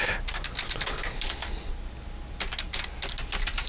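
Typing on a computer keyboard: a quick run of keystrokes, a pause of about a second, then a second run, as a short phrase is typed into a text box.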